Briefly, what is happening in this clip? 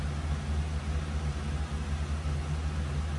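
Steady low mechanical hum, unchanging, with a faint hiss above it.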